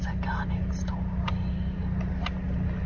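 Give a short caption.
Steady low hum inside a car.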